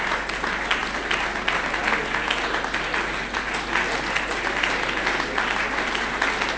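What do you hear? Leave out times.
Audience applauding, faint and steady.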